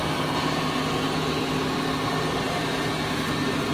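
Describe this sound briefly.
Lodge and Shipley metal lathe spindle running under power: a click.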